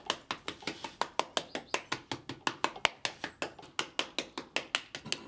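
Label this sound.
pottery paddle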